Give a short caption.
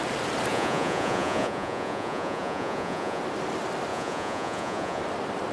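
Waterfall rushing steadily.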